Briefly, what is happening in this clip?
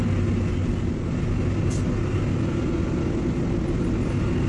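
Coach bus on the road, its engine and road noise running throughout.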